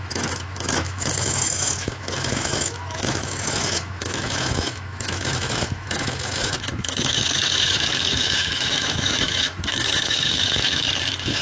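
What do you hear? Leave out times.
A wood lathe's motor hums steadily while a hand-held turning tool scrapes and cuts into the spinning wooden blank, cutting grooves and throwing off shavings.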